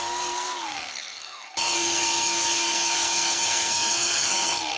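Angle grinder with a flap disc grinding down the welded aluminium skeg repair on an outboard's gearbox: a steady motor whine with a grinding hiss. About a second in the pitch drops as it slows, then it comes back suddenly at full speed and slows again near the end.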